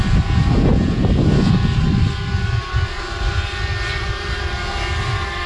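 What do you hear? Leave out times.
Small quadcopter drone hovering close by, its propellers giving a steady multi-toned whine over a low rumble of wind on the microphone.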